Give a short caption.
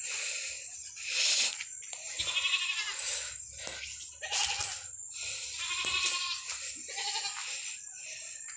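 Goats bleating several times in short, wavering calls.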